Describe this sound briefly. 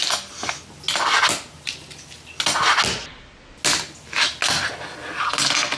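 A fingerboard flicked and landed over and over: irregular sharp clicks and clacks of the board popping and its wheels hitting a fingerboard ledge and tabletop, with short scrapes between them as trick after trick is attempted.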